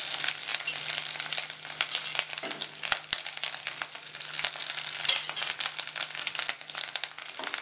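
Sliced onion, ginger and garlic sizzling in hot oil in a nonstick kadhai, with freshly grated coconut just added, stirred with a wooden spatula. A steady frying hiss runs under frequent short crackles and clicks.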